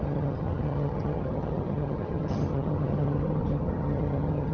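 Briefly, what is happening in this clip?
A loud, steady low rumble.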